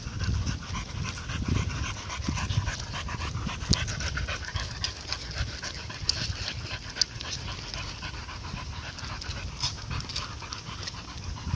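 A dog panting as it walks, with scattered light clicks and a low rumble underneath.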